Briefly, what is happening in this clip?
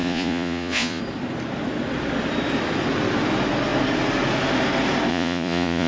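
A vehicle passing.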